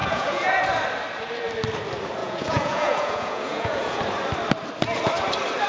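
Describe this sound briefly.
A basketball bouncing on a hard indoor court floor as players dribble and shoot, with repeated sharp thuds throughout, over players' voices calling out.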